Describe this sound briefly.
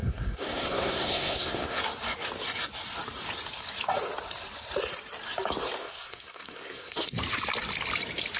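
Water trickling and splashing, with scattered small knocks.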